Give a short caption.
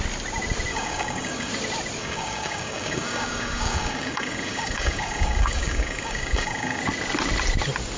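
Steady high insect chirring, crickets or cicadas, with a thin steady whine that comes and goes.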